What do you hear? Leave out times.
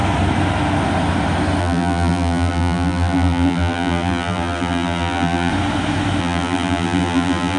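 Yanmar YH850 rice combine harvester running steadily under load while harvesting, its diesel engine droning evenly with the threshing machinery working.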